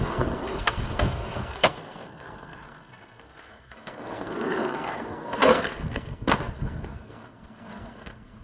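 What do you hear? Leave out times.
Skateboard wheels rolling on pavement, with sharp wooden clacks of the board hitting the ground.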